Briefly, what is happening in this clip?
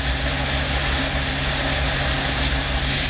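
Helicopter in flight, heard from a camera mounted on its outside: a steady engine and rotor hum with a fast low beat from the blades.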